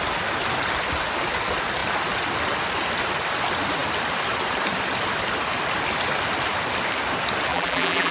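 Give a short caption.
Running water of the Mississippi River rushing steadily.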